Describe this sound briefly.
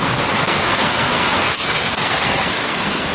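Small campfire of burning coconut husk crackling over a steady hiss, with a few sharp pops.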